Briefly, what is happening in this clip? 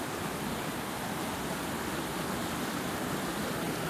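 Waterfall cascading over rock ledges close by: a steady, even rush of water.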